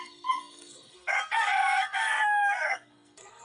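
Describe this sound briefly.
Rooster crowing: two short notes.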